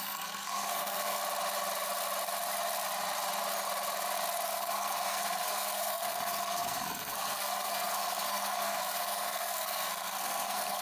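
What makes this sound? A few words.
metal lathe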